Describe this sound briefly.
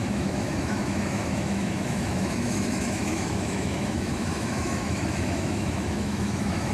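Freight train of tank cars and covered hopper cars rolling past close by: a loud, steady noise of steel wheels running on the rails.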